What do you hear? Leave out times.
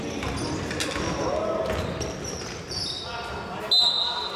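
Basketball dribbled and bouncing on an indoor court during play, with repeated knocks, under the shouts of players and spectators, all echoing in a large sports hall.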